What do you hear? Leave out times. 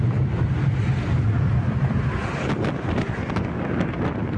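Car driving through a road tunnel, heard from inside the cabin: a steady low engine and tyre drone.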